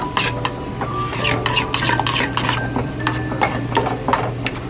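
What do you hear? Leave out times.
A metal spoon stirring a thick cheese cream sauce in a stainless steel saucepan.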